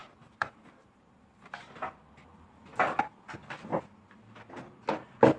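Irregular clicks, knocks and rustles of plastic power-supply adapters and their cords being handled and set down on a wooden table, with the loudest knock near the end.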